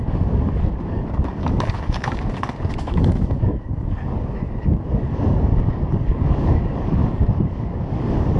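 Galloping horse's hoofbeats on turf under heavy wind buffeting the microphone, with a flurry of sharp clicks about one to three seconds in.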